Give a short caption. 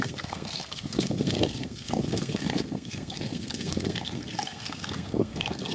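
Water running from a hose pipe into an aluminium pot while rice is swished and rubbed by hand in it: rice being washed.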